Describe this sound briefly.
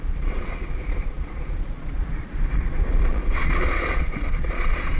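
Snowboard sliding and scraping over hard-packed, tracked snow on a steady downhill run, the hiss swelling and easing with each turn.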